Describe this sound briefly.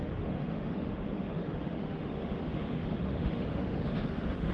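Steady wind noise on the microphone.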